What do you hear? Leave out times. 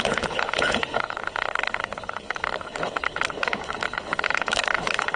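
Cyclocross bike ridden over a grass course, heard from a camera mounted on its seat.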